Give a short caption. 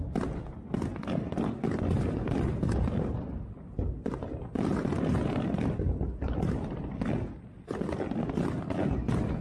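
Fireworks display: a rapid, irregular string of booming bursts, many overlapping and echoing, that thins out and grows quieter.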